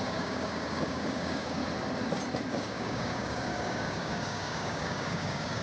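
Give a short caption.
DRS Class 66 diesel locomotive 66422, with Class 37 37405, passing at low speed. The Class 66's EMD two-stroke engine drones steadily and grows louder as it approaches. As it goes by.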